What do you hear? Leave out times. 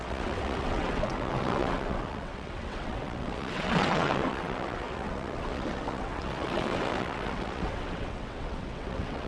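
Black Sea surf.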